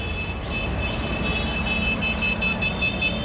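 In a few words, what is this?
tractor horn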